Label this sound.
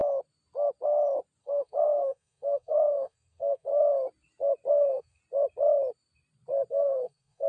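dove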